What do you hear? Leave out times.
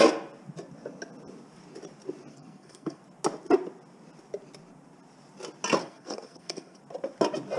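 Scrap metal parts clinking and clattering in irregular bursts as an item is taken apart by hand.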